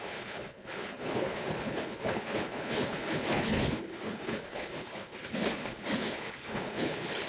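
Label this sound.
plastic bag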